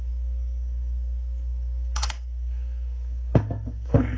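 A small glass sesame-oil bottle handled and set down on the table: a click about two seconds in, then a sharp knock with a softer second knock half a second later, over a steady low hum.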